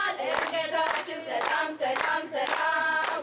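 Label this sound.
choir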